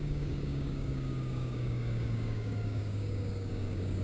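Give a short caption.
A 1980 Yamaha XS1100 Special's 1100cc inline-four running under way on the road, heard from the rider's position with wind noise.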